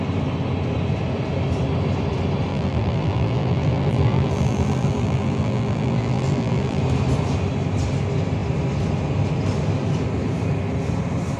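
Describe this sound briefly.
Steady running sound of a MAN NL323F diesel city bus under way: the engine's low drone over road noise, with faint rattles.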